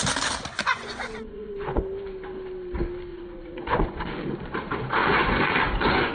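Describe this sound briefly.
Kick scooter rolling over an asphalt driveway.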